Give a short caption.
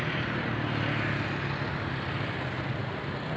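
Steady road traffic noise from passing cars, with the low rumble of vehicles swelling louder a few times as they go by.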